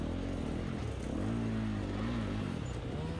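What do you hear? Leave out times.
Dirt bike engine under race load, revving up and down over and over as the throttle is worked and gears change.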